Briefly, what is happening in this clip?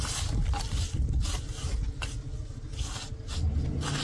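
Irregular scraping and rustling.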